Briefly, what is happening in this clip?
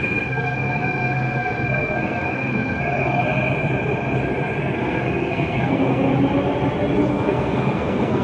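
Delhi Metro train running, heard from inside the car.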